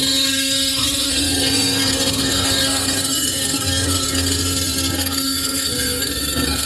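CNC router's high-speed electric spindle running steadily with its bit cutting a white foam block: a constant hum under a dense high whine and hiss from the cut.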